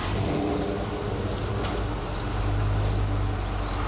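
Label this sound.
vehicle engine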